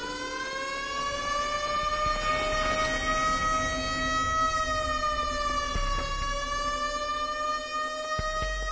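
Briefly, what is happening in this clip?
An alarm siren wailing.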